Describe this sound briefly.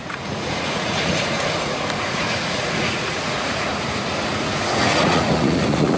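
Airbus A320's jet engines on a landing approach.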